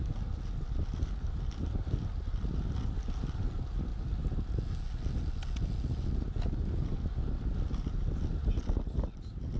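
Wind rushing over the microphone of a camera on a bicycle riding at about 15 mph: a loud, low, unsteady rumble.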